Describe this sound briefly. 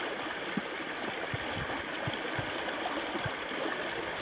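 Steady rush of a river stream flowing through and under a log jam, with a few faint knocks scattered through it.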